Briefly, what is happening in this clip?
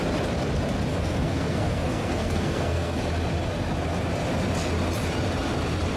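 Freight train cars rolling past at close range: a steady rumble of wheels on rail with clickety-clack and a faint high wheel squeal now and then.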